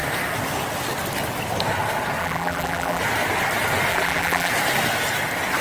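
Small waves lapping and washing over shoreline rocks, a steady wash of water.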